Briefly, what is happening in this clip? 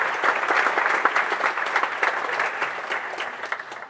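Audience applauding.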